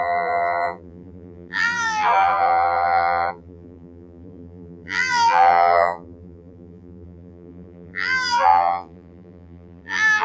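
Snow leopard calling: a series of five loud, high-pitched calls, each one to two seconds long with a short pause between, each opening with a quick wavering of pitch before holding steady.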